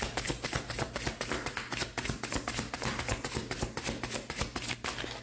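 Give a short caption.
A deck of tarot cards shuffled by hand: a fast run of light card slaps and clicks.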